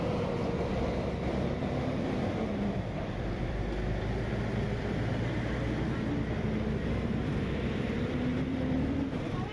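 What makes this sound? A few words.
truck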